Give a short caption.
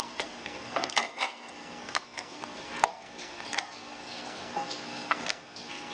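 Small cardboard carton of cream being squeezed, bent and scraped empty over a glass dish: irregular crinkling, crackling and clicking of the carton, over a faint steady hum.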